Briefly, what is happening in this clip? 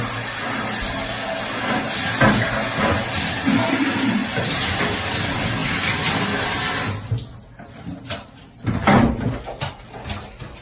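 Handheld shower spray running steadily onto a wet cat.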